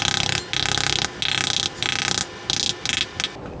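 A metal rod beating the rind of a halved pomegranate in quick runs of sharp taps, about seven runs with short pauses between them, knocking the seeds out into a glass bowl.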